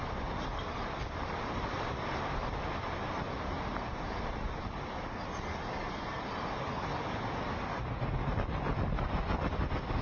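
Hurricane wind and heavy driving rain: a loud, steady rushing noise that turns louder and more uneven in the last few seconds.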